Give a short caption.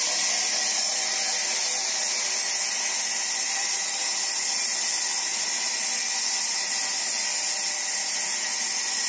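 Sawmill saw running steadily, a continuous machine noise with a faint high steady whine.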